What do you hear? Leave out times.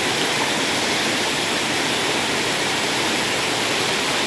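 Water of a rocky stream and small waterfall rushing and splashing over stones, a steady even rush.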